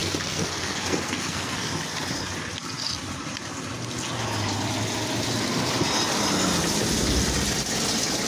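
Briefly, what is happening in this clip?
Water gushing steadily down through a street storm drain grate as the leaves and debris clogging it are cleared.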